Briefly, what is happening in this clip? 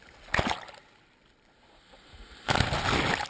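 Surf waves splashing and sloshing over a waterproof GoPro housing held at the waterline, coming in about five loud surges between quieter lulls.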